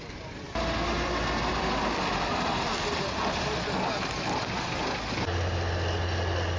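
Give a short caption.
Outdoor recording cut together in sections: open-air noise with faint voices.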